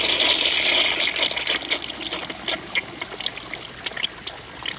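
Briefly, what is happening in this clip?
A 1920s Kohler Selkirk toilet flushing with soapy water from its tank.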